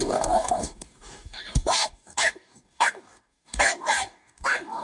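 A dog growls for about a second, then gives about seven short barks and yips, spaced unevenly.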